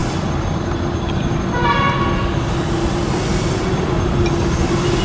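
Steady jet-engine rumble with a low hum from a Boeing 787-8 taxiing, and a short horn-like honk about two seconds in.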